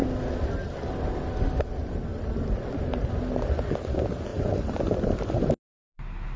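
Heavy rain pelting down on rocky ground: a dense hiss full of small drop patters. It cuts off suddenly near the end, and after a brief gap a duller steady rushing noise follows.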